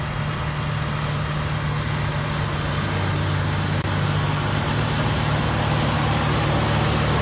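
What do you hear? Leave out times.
Case IH Quadtrac 600 tractor's diesel engine running steadily under load while pulling a Väderstad TopDown cultivator through stubble.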